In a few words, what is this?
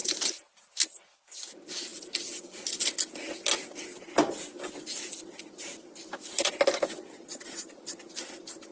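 scissors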